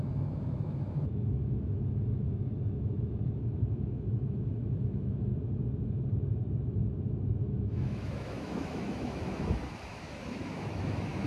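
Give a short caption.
Steady low drone of a propeller aircraft heard from inside the cabin.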